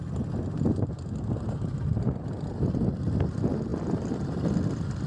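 A vehicle travelling, its rumble mixed with wind buffeting the microphone.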